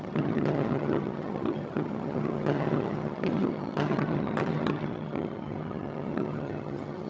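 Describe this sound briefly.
Aerial firework shells bursting one after another in an irregular run of booms and crackles.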